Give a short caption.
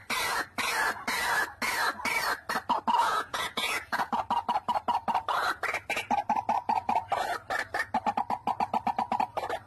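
White-breasted waterhen (ruak-ruak) calling: a loud, continuous run of short, harsh repeated notes.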